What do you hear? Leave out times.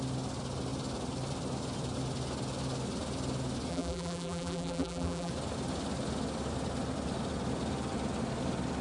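New Holland TX65 combine harvester running while cutting wheat: a steady engine drone over the rushing noise of the header and threshing machinery.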